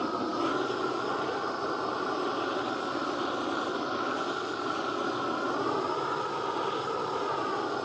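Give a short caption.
Propane weed-burner torch burning steadily with a loud rushing sound, its tone dipping and rising several times as the flame is swept over a sanded wooden carving to char and seal the surface.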